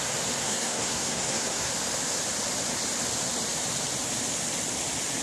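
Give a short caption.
Small creek cascade.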